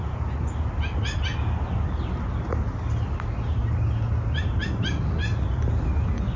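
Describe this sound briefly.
Birds calling.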